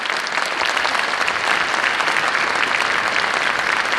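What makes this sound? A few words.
audience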